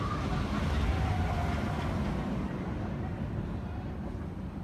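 Steel looping roller coaster train rumbling along its track as it passes, loudest about a second in, with faint riders' voices over it.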